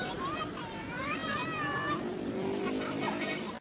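Street noise with traffic and a person's voice talking over it, cutting off abruptly near the end to a much quieter room.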